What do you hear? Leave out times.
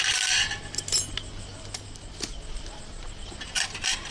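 Small metal items clinking and knocking as they are handled, in irregular clicks with stretches of rustling between.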